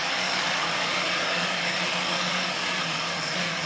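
Fixed-pitch 3D quadcopter's four electric motors and propellers whirring steadily as it flies low over the grass. The hum wavers slightly in pitch.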